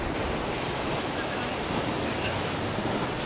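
Whitewater river rapids rushing steadily.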